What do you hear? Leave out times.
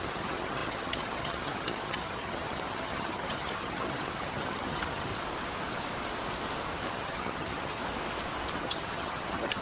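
Heavy rain pouring steadily, an even hiss with scattered sharp drop taps.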